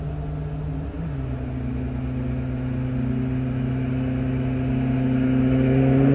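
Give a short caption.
Yamaha Blaster YFS200 quad's single-cylinder two-stroke engine running hard near top speed, approaching and getting steadily louder.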